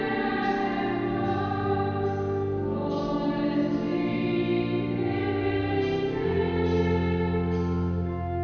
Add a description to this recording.
Inside the church at a mass. The sound of the outside church bells, the organ play and the singing of the catholic community. international village scapes - topographic field recordings and social ambiences